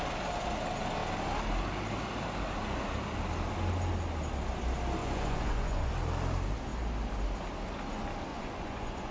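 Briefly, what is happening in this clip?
Steady road traffic noise.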